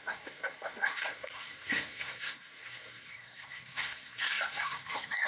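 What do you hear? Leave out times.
Bakarwal puppies yelping and whimpering in short, high, rising-and-falling cries.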